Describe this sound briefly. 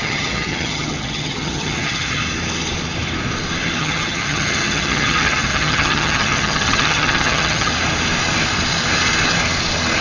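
Military transport helicopter running on the ground with its rotors turning: a steady turbine whine over the rotor noise, slowly growing louder.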